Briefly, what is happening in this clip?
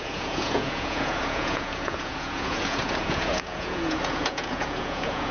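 Handling noise of a phone carried against sports gear bags: fabric rustling and scattered knocks, over a steady outdoor din with faint voices.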